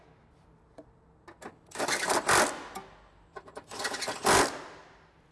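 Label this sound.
impact wrench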